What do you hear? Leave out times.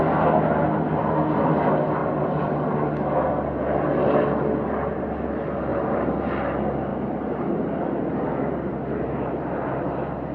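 A single-engine piston warbird flying over, its propeller engine droning steadily.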